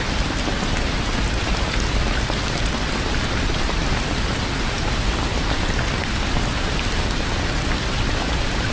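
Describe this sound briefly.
Steady rain falling, an even hiss with scattered individual drop hits.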